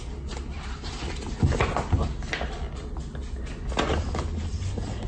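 A page of a large hardcover picture book being turned and handled: a few short papery rustles and taps, the loudest about one and a half seconds in.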